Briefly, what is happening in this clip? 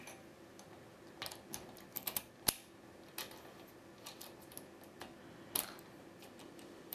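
Dimple key sliding into and out of a Dom IX-6 KG lock cylinder: a string of irregular sharp metallic clicks and scrapes as the spring-loaded pins ride over the key's dimples.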